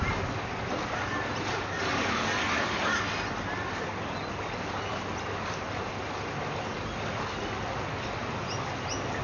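Steady outdoor background noise with a few faint, short, high bird chirps; the sound swells a little for about a second and a half some two seconds in.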